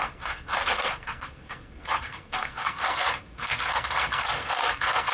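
Plastic clicks and rattles of a Grilles II puzzle cube's layers being turned by hand: a quick, irregular run of faint clicks, several a second.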